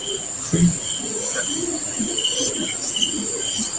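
Crickets chirping in the background: short high chirps repeating about twice a second over a steady high-pitched trill. A soft knock sounds about a second in.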